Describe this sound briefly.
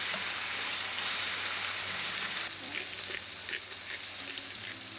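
Marinated chicken pieces and sliced onions sizzling as they fry in a nonstick wok, stirred with a silicone spatula.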